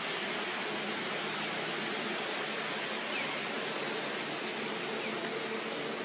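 Steady outdoor background hiss with a faint low hum underneath, unchanging throughout.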